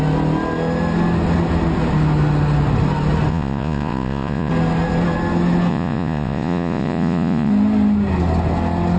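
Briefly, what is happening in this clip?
Fiat 131 Group 2 rally car's engine under hard acceleration at stage pace.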